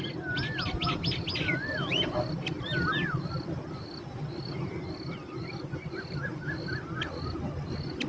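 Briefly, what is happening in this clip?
Insects trilling steadily with a fast pulse.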